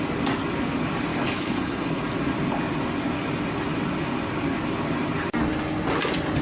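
A steady mechanical rumble with a few faint clicks, briefly cut off about five and a half seconds in.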